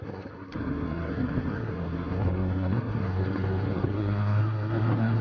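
Motorcycle engine pulling under acceleration as the bike speeds up. It gets louder about half a second in, and the low engine note keeps building toward the end.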